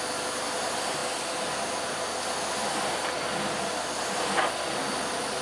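Hoover Silent Energy cylinder vacuum cleaner running steadily on its lower-power Silent Energy setting, a constant rush of airflow with a steady hum, as the floor nozzle is pushed back and forth over carpet. A brief knock about four and a half seconds in.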